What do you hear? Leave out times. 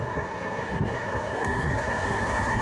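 Virgin Trains East Coast InterCity 225 (Mk4 coaches propelled by a Class 91 electric locomotive) passing through at speed. A few low thumps from the wheels come first as it approaches.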